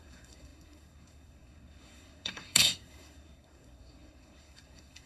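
Metal fork clinking against a glass baking dish, two sharp clinks close together about two and a half seconds in.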